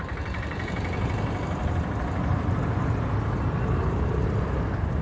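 Steady road traffic noise from motorcycles and cars passing on a city road.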